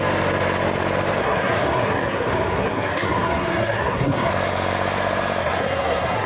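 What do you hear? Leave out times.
Diesel engine of a new Valtra A.95 tractor running steadily under load while pulling a disc harrow through the soil, being run in, and slowly fading as it moves away.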